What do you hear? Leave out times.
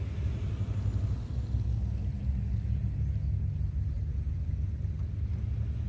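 Classic cars driving past one after another, engines running with a steady low sound.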